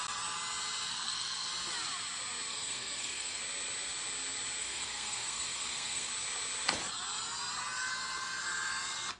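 Dremel rotary tool with a small sanding barrel running at high speed as it is pressed down through EVA foam to bore a hole. Its whine dips in pitch and recovers, with one click partway through. It is switched off a couple of seconds before the end, followed by a few light knocks as it is set down.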